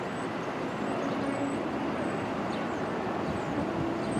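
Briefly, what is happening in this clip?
Steady rumble of an R62A subway train running away along an elevated steel line, blended with street traffic below.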